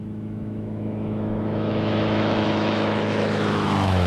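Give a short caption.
Wittman Tailwind W10 light plane with a 180 hp engine making a fast low pass.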